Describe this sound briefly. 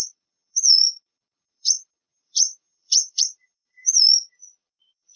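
Kingfisher calling in high-pitched chirps.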